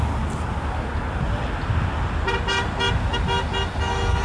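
Road traffic passing close by with a low rumble, and a vehicle horn tooting in a rapid series of short beeps about two and a half seconds in.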